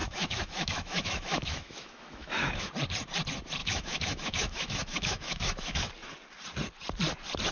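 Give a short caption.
A folding pruning saw with a curved, toothed blade cutting through a small log in quick, even back-and-forth strokes.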